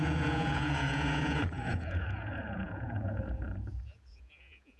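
Quadcopter's electric motors and propellers whining at full throttle as the battery runs dry. About one and a half seconds in it hits the ground with a knock, and the motors wind down in a falling whine that fades out over the next two seconds.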